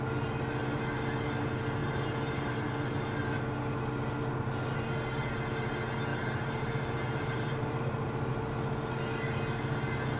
This is the biggest dump of Belgium. Recording of an elevated tube doing strange noises.
Mont-Saint-Guibert, Belgium